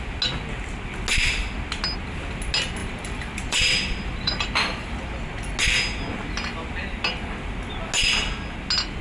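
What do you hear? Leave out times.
Stick arc welding on a Komatsu D85SS bulldozer track frame.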